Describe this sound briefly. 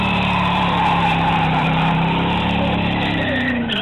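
A car doing a burnout.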